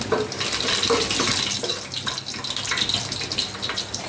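Whole spices sizzling and crackling in hot oil and ghee in a steel pot, stirred with a steel spoon that knocks against the pot a couple of times about a second in.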